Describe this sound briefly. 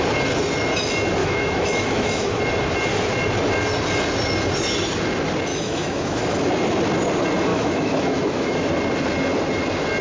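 Freight train's autorack cars rolling past: a loud, steady rumble of steel wheels on rail, with irregular high-pitched wheel squeal coming and going.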